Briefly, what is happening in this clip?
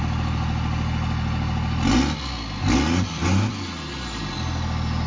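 Vehicle engine idling through an improvised oversized exhaust tip, a large black plastic tube over the tailpipe.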